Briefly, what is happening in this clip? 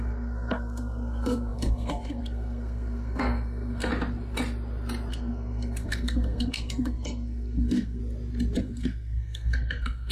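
Two metal spatulas chopping and scraping a crushed-cookie and cream mixture on the cold steel plate of a rolled ice cream pan.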